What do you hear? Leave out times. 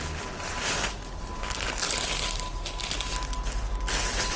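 A thin plastic carrier bag rustling and crinkling in stretches as paper-wrapped parcels are packed into it by hand. A faint steady high tone and a low hum sit underneath.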